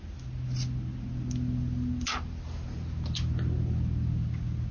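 Sparse small clicks and crackles of a thin plastic anti-static film being peeled and pressed onto the inside of a windshield, with one sharp click about two seconds in, over a steady low hum.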